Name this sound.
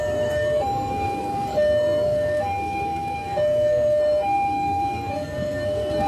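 crossing alarm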